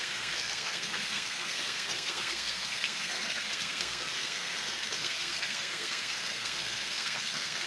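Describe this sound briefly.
Water spilling from a stone wall fountain into a shallow pebble-lined pool: a steady, even splashing.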